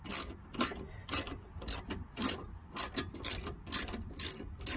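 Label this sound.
ratchet wrench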